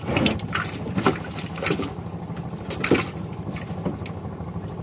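Water lapping and slapping against the side of a small wooden boat in irregular splashes, over a steady low hum.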